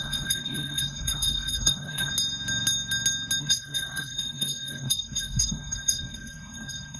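Temple hand bell rung rapidly and without a break, its ringing tones held between the quick strokes, growing a little fainter in the last couple of seconds.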